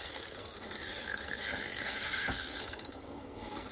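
Ice-fishing reel cranked quickly, a fast ratcheting whir, pausing briefly about three seconds in, as a hooked perch is reeled up through the hole.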